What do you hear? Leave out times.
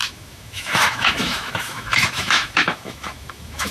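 Pages of a thin paperback book rustling and crackling as it is handled and turned, in a quick run of crisp paper noises.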